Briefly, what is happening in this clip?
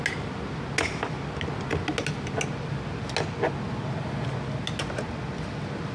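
Irregular sharp plastic clicks and taps as a small flat screwdriver pries a plastic trim cover out of the interior door handle surround of a 2020 Chevrolet Silverado HD door panel.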